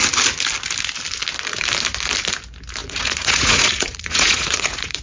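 Clear plastic wrapping on a pair of disposable hotel slippers crinkling as it is handled and a slipper is pulled out of the bag. It comes in two long spells of crackling with a short break a little past halfway.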